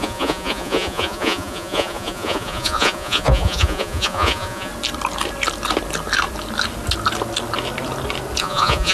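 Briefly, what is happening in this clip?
Close-miked chewing of crispy deep-fried pork knuckle (crispy pata), with many small, irregular crackling crunches of the fried skin.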